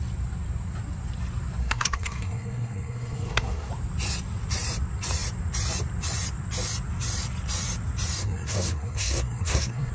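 Aerosol spray-paint can hissing in short bursts, about two a second from around four seconds in, as black paint is dusted onto a car's front cross member and frame, over a steady low hum.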